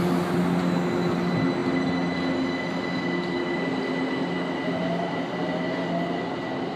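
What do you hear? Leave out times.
São Paulo Metro Line 1 electric train pulling out of the platform and accelerating away. A low motor hum and a steady high whine sound together, with a tone that rises in pitch as it speeds up, and the whole fades gradually as the train recedes.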